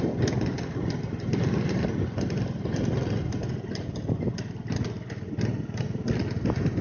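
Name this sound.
tractor engine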